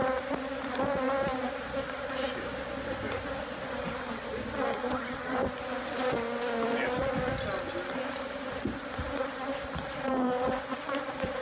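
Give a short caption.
Dense swarm of Africanized honey bees buzzing steadily around an opened wild colony. Irregular knocks and scrapes from honeycomb being cut and handled into a plastic bin sound over the buzz.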